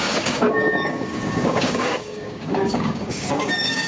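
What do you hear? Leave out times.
Steel wheels of passenger railcars rolling past on a curving siding, squealing in high, steady tones that come and go, over continuous rolling noise with scattered knocks from the wheels.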